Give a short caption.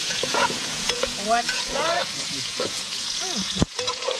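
Sausages and onion frying in a pan: a steady sizzle, with short squeaks, scrapes and clicks over it as the food is stirred and turned.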